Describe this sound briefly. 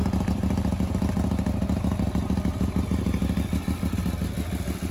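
Ducati 848 Evo's L-twin engine starting after a service: the starter cranks briefly.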